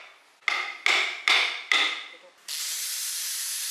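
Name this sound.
angle grinder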